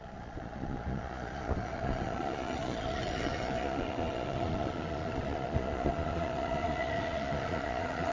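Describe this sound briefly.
Hamburg S-Bahn class 474 electric multiple unit running past along the platform: wheels rumbling on the rails under a steady whine that holds one pitch.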